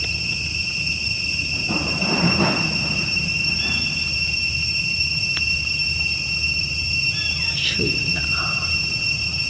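Steady insect chorus, several high-pitched tones held without a break, with a few faint brief sounds underneath.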